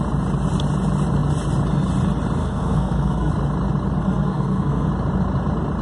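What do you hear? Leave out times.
Intercity coach's diesel engine idling, a steady low drone.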